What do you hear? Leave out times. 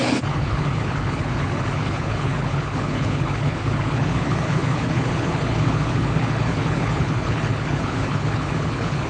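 Chevy Silverado's Duramax diesel engine running steadily.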